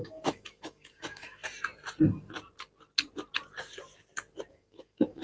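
Close-miked eating sounds of a man eating rice and curry by hand: irregular wet clicks and smacks, several a second.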